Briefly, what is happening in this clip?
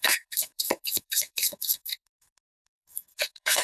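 Tarot deck being shuffled by hand.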